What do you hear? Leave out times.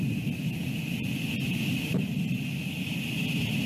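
Aerial fireworks shells bursting: about a dozen sharp bangs at irregular intervals over a steady background rush.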